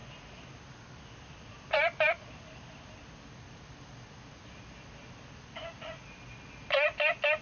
青蛙ㄚ婆ㄟ家, 桃米里, Taiwan - Small ecological pool
Frogs chirping, Small ecological pool
Zoom H2n MS+XY